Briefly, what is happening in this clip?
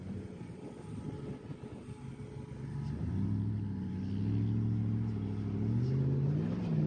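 Pickup truck engine working up a steep dirt trail, growing louder as the truck comes closer.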